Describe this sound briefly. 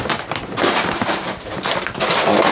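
Plastic grocery packaging crinkling and rustling in irregular bursts as bags and packages are handled and shelved.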